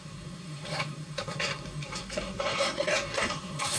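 Irregular metallic clinks and knocks of tools being handled and fitted together, the loudest knock about three and a half seconds in, over a steady low hum.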